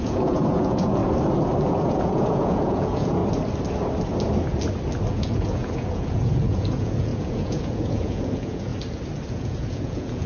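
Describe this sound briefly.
Thunderstorm: steady rain hissing with scattered drop ticks over a continuous low rumble of thunder.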